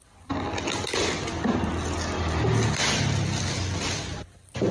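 Packaging handling: the iPad box lid being worked off and clear plastic film crinkling, with a few sharp clicks and snaps. It starts about half a second in and breaks off briefly near the end before resuming.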